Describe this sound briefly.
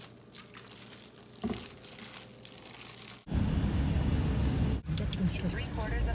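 Hands in plastic gloves tossing glass noodles and vegetables (japchae) in a stainless steel bowl, the gloves and noodles crinkling and rustling.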